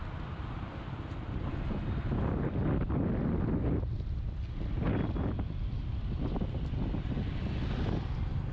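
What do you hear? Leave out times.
Wind buffeting the microphone over steady road traffic noise.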